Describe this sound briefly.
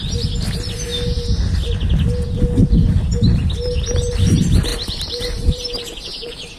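Small birds chirping in repeated short bursts throughout.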